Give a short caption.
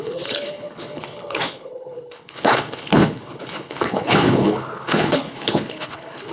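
Cardboard pump carton being opened by hand: packing tape tearing, flaps pulled open, cardboard rustling and scattered knocks.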